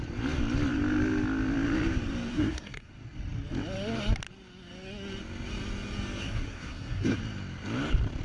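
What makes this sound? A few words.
motorcycle engine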